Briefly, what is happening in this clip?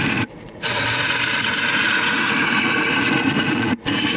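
Lathe gouge cutting into a spinning apple wood bowl blank, a continuous rough scraping of wood shavings with the lathe running.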